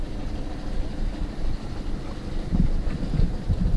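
Wind buffeting the microphone on the deck of a sailboat under way, with the boat's engine running steadily underneath; the gusts hit harder near the end.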